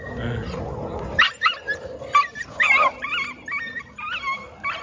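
Street dogs giving a rapid run of high-pitched yelps and whines, starting about one and a half seconds in.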